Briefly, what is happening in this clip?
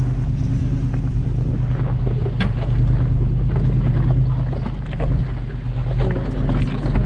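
Off-road vehicle engine running steadily at low speed, with scattered knocks and clatters over it.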